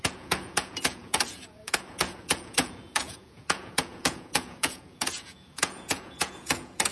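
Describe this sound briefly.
Cleaver chopping chicken shawarma meat on a steel tray.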